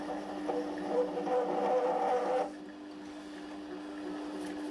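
Güde GMD 400 mini metal lathe running at low speed with a steady motor hum, while a parting tool cuts a marking groove into the spinning threaded stud. The cut is louder and rougher for the first couple of seconds and stops abruptly, leaving only the lathe's hum.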